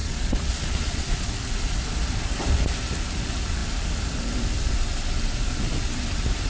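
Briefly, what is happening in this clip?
Chopped onion, green chilli and capsicum frying in oil in a pan with soy and chilli sauce, making a steady sizzle.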